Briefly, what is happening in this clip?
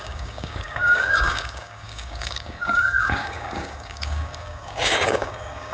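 A person eating rice mixed with dal by hand.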